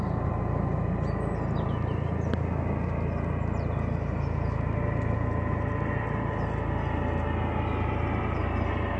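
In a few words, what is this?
vehicle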